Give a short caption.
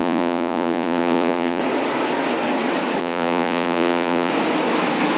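A pack of winged dirt-track sprint cars racing together, their engines blending into one steady, dense wash of engine noise with no single engine standing out.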